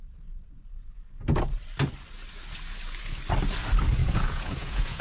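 A Peugeot car door unlatching and opening with a knock about one and a half seconds in, then a click. After that a plastic carrier bag of soda bottles rustles and bumps as it is put into the car.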